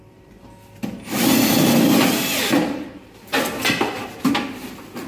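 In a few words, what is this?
cordless drill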